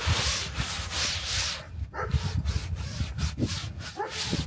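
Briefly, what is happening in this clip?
Soft-bristled upholstery brush scrubbing a wet, soapy ultra-leather (vinyl-like) seat cushion in quick back-and-forth strokes, with a few short pauses.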